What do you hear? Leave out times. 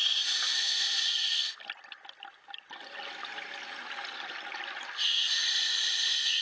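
Scuba diver breathing through a regulator underwater.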